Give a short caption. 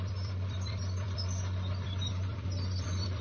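Diesel engine of a Komatsu crawler bulldozer running hard.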